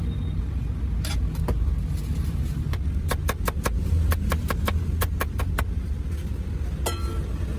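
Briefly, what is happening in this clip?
Meat cleaver chopping roast pork and duck on a wooden chopping block: scattered single chops.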